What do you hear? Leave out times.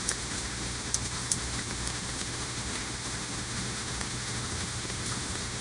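A steady rain shower falling, with many single drops ticking sharply close by.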